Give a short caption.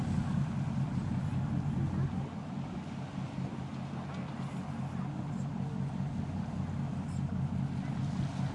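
The engine of a glass-bottom tour boat running offshore.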